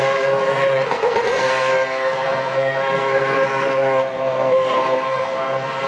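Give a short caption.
The Renault RS27 2.4-litre V8 of a 2012 Lotus E20 Formula 1 car, held at high revs with the rear tyres spinning in smoky donuts, its pitch wavering as the throttle is worked.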